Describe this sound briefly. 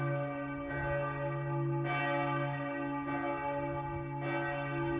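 Several church bells pealing together in a bell tower.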